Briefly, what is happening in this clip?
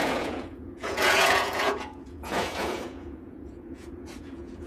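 Three rough scraping noises.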